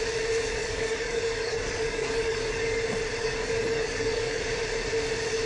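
Long freight train of loaded ore wagons rolling past, a steady noise of wheels on rail with a constant hum.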